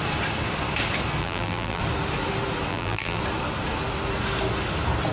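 Soaked basmati rice and water poured and scraped from a glass bowl into a pot of mutton stock with a silicone spatula: a low, steady wet rustle with two light clicks.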